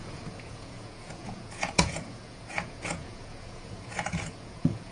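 A handful of faint, sparse clicks from fingers working a suitcase's three-dial combination lock: the release button pressed and the lock's plastic parts snapping.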